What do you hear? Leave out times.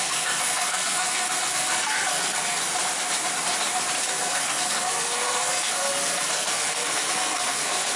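A 7¼-inch gauge miniature steam train running along its track: a steady hiss with frequent light clicks of the wheels on the rails and a thin, steady high note.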